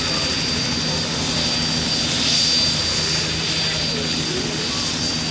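Single-engine propeller airplane flying overhead in an aerobatic display, its engine and propeller droning steadily.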